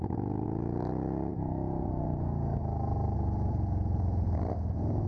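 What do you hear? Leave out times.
Motorcycle engines running steadily in a group ride, heard from a rider's helmet camera.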